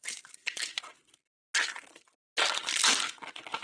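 Trading card pack wrapper crinkling and tearing as it is ripped open by hand, in several short bursts, then a longer, louder stretch of crinkling about two and a half seconds in.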